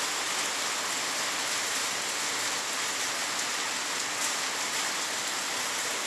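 Heavy rain pouring steadily on roofs and pavement, a dense, even hiss of falling drops.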